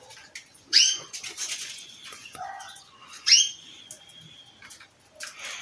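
Gouldian finch calling: short calls that drop sharply in pitch, about a second in, midway, and at the very end, the middle one held as a thin whistle for about a second. Faint clicks sound between the calls.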